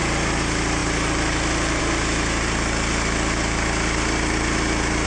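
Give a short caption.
Engine of a portable bandsaw sawmill running steadily.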